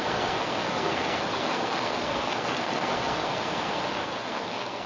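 Steady background hiss of an open recording microphone, with no other sound, starting to fade out near the end.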